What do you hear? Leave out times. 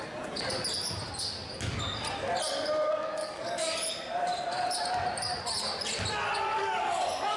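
Basketball being dribbled on a hardwood gym floor during live play, with players and spectators calling out and talking, all ringing in the hall.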